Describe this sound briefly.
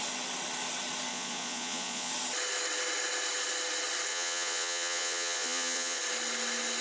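Sandblasting gun hissing steadily as abrasive is blasted against a rusty cast iron cornbread pan, stripping the rust to bare metal.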